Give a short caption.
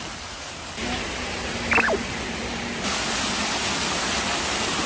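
Steady rush of a mountain stream running over a small rocky cascade.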